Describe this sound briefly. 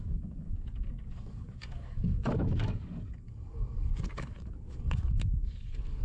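Scattered knocks, clicks and bumps of tackle and a fish being handled in a small one-man fishing boat, over a steady low rumble.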